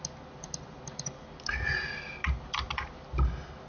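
Computer keyboard and mouse clicks: a few light clicks in the first second or so, then a handful of louder key taps, two of them with a dull thump.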